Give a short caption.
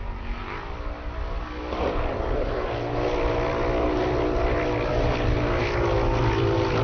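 Formula Offroad buggy engine revving hard and held at high revs as the buggy skims across water, with the hiss of spray underneath.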